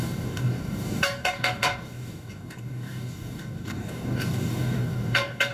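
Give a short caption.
A steel masher pounds and scrapes pav bhaji on a large flat iron tawa, over a steady low hum.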